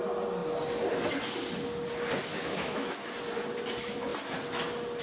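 Schäfer & Flottmann automatic case-packing machine running: a constant mechanical tone and clatter, cut through roughly once a second by short sharp hisses and clacks from its pneumatic cylinders as cardboard cases are erected and product blocks are pushed along.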